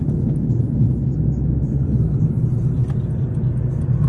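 Steady low rumble of engine and road noise heard inside the cabin of a moving car.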